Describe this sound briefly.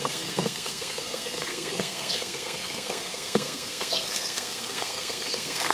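Dry leaves and twigs rustling and snapping as monkeys move about the branches, in scattered clicks with a few sharper snaps late on, over a steady high hiss of insects.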